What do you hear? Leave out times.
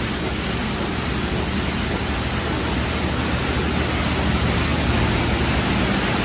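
Coleman Hanna Water Wizard touch-free car wash gantry spraying high-pressure water over a car.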